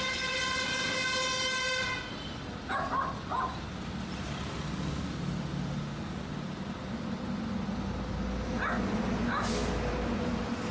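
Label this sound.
horn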